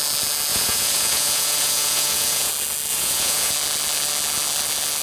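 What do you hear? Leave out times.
AC TIG welding arc on aluminum from a PrimeWeld TIG225x buzzing steadily: a smooth, stable arc.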